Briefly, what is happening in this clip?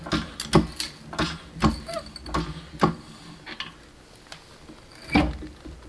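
Scattered clicks and knocks of metal parts as a Lift-All belly hydraulic pump on a floor jack is nudged and aligned against the underside of a Farmall H tractor.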